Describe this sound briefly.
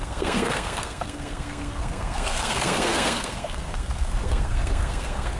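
Wind buffeting the microphone over the rush of muddy floodwater running down a shallow channel.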